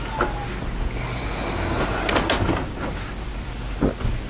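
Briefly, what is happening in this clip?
Scattered clicks and knocks as a fiberglass floor hatch over a boat's engine compartment is unlatched and lifted open.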